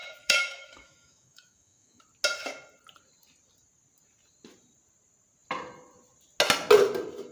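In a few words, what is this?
spoon and pot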